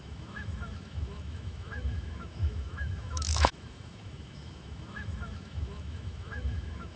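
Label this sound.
bird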